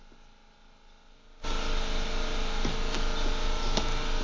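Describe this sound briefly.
Steady hiss and electrical hum with scattered clicks from a video call's audio feed.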